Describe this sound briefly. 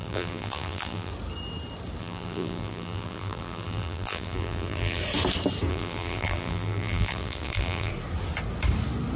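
Rubber brayer rolling white acrylic paint across a gelli plate: a string of irregular sharp clicks and taps as the roller is run back and forth over the plate and lifted.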